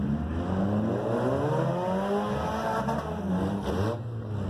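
Several demolition derby cars' engines running and revving, their pitch climbing and falling as the cars accelerate and back off.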